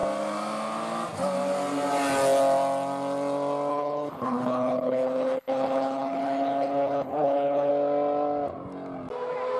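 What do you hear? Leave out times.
Race car engines accelerating hard up a hillclimb course, held at high revs with several short dips at gear changes as successive cars pass.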